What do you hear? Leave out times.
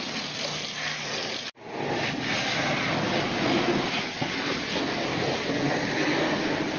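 Car-wash foam lance spraying foam onto a car's bodywork.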